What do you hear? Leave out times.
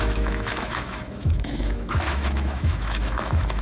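Loose coins dropped by hand into a glass jar already full of coins.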